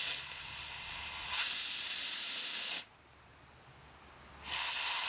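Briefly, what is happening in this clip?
Steam hissing hard from a steam injector on a fire-tube boiler while it is being started, the steam spilling out around its overflow before it takes up water.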